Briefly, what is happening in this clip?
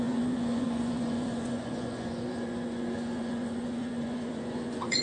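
Steady low electrical hum with a faint hiss.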